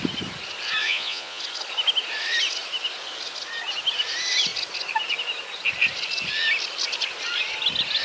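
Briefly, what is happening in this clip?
A chorus of small birds singing and calling, many rapid trills and short chirps overlapping, with a few low rumbles now and then.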